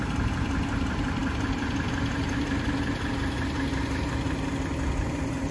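A car engine running at a steady idle, an even low hum with no revving, while the tow strap is drawn tight.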